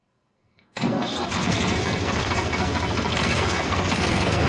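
Ford 3055 tractor's diesel engine, heard from near its exhaust stack, coming in suddenly about a second in and running with a steady low hum. It grows louder twice, briefly, as black exhaust smoke puffs out: engine starting or being revved.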